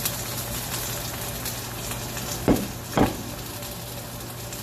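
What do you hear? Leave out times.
Spinach sizzling and crackling steadily in a hot frying pan.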